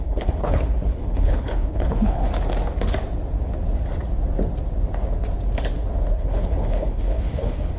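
Paper and plastic film rustling and crinkling by hand: a diamond painting canvas's protective paper is lifted, folded back and smoothed flat, with scattered small crackles and a steady low rumble underneath.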